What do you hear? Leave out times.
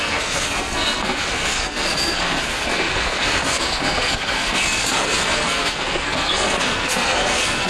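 Freight train of covered wagons rolling past close by: loud rumble of steel wheels with a clatter of clicks over the rail joints and a few brief high wheel squeals.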